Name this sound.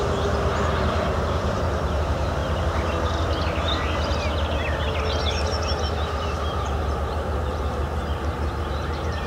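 siren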